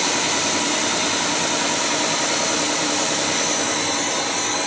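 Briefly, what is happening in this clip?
HDPE pipe extrusion line running.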